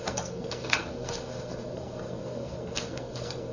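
Handling a deck of playing cards while chewing bubble gum: a handful of short, crisp clicks and snaps, several in the first second and a half and a few more near the end, with a quieter stretch between.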